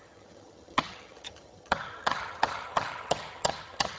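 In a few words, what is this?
hammer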